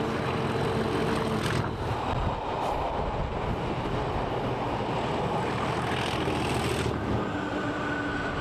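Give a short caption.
Pair of Class 37 diesel locomotives with English Electric V12 engines, 37025 leading, powering through under load. The engine growl builds steadily as they approach.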